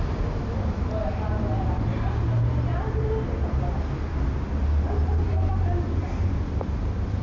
There's nothing more full of energy and passion than an Italian couple arguing. You can even hear and feel the dynamic on the street.